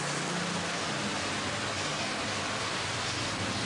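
A steady, even hiss with a faint low hum underneath and no distinct clicks or knocks.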